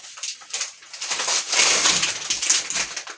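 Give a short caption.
Plastic meat packaging bags crinkling and rustling as they are handled, in three stretches with short pauses between them.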